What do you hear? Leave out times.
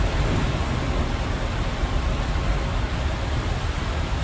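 Steady rumble and hiss of a bus driving on a rain-soaked road in heavy rain, heard from inside the cabin: engine and tyre noise on the wet road mixed with rain.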